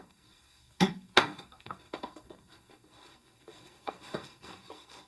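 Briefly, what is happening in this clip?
Leather belt straps handled and laid down on a wooden tabletop: scattered knocks and rubbing, with a few sharper taps.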